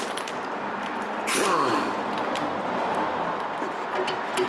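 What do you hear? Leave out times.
Air impact wrench on a sway bar link nut.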